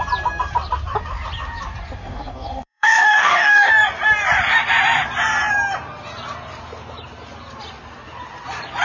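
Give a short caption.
Roosters crowing in repeated, overlapping bouts, with clucking between.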